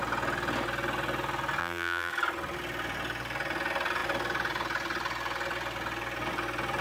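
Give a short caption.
Pegas scroll saw running, its blade cutting through 3/4-inch wood to saw the pieces of a wooden puzzle apart.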